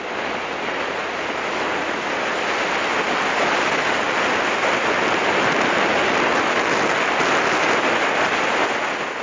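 Wind noise buffeting the bare microphone of a helmet-mounted Contour action camera on a motorcycle at road speed, with no wind muff fitted: a dense, steady rush of air that grows gradually louder and eases slightly near the end.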